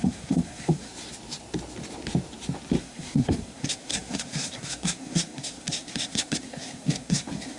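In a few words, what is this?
clay patting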